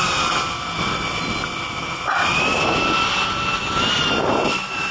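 Steady high whine of a radio-controlled model aircraft's electric motors, with two short rushing bursts about two and four and a half seconds in.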